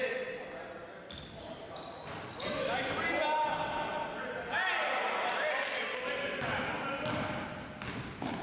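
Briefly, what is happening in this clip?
Pickup-style basketball game in a large gym hall: the ball bouncing and players' sneakers and footsteps on the hardwood court, with indistinct shouts from the players.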